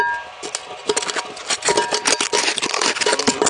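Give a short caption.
Handling noise: dense, irregular clicking and clattering of hard objects knocking together as the camera is moved about and set down.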